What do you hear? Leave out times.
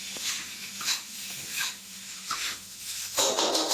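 Fried rice sizzling in a hot wok while a metal ladle stirs and scrapes through it, with many quick scrapes and clinks of metal on the pan over a steady sizzle.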